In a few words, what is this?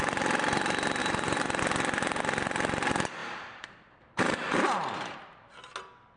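impact wrench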